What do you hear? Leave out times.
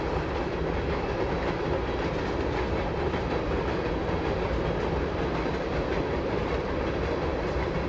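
Freight train cars rolling past at a steady pace: an even, continuous rumble of wheels on the rail, with no horn.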